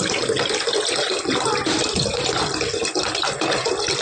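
Water poured in a steady stream from a plastic bottle into an aluminium pressure-cooker pot of cooked pigeon peas, splashing into the liquid.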